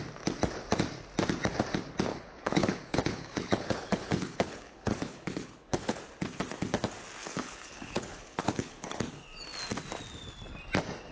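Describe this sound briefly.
Kimbolton Icarus Sun 130-shot firework cake (25/30 mm) firing shot after shot: a rapid, continuous string of launch thumps and star bursts.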